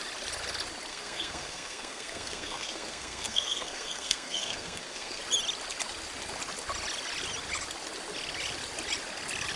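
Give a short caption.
Natural outdoor ambience from trail cameras in three sections.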